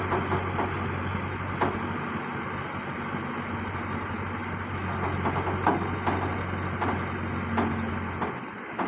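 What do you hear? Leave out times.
Escorts Hydra 12 pick-and-carry crane's diesel engine running steadily under load as it hoists a piling rig unit.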